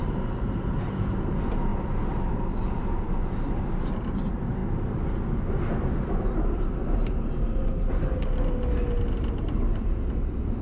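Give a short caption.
Nuremberg U-Bahn DT3 automated metro train running through a tunnel, heard from the front of the car: a steady rumble of wheels on rails.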